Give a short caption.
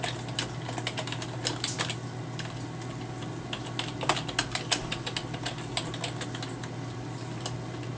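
Typing on a computer keyboard: quick, irregular key clicks.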